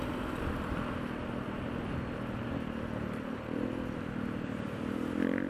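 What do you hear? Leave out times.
Honda Beat 110 FI scooter running at steady road speed, its engine drone mixed with wind rush over the handlebar-mounted microphone.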